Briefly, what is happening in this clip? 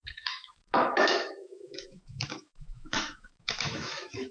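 Hands tearing open the plastic seal of a cardboard box: short crinkling and ripping bursts, mixed with irregular knocks and thuds as the box is handled against the table.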